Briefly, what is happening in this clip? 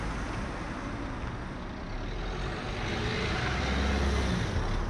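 Cars driving past at close range.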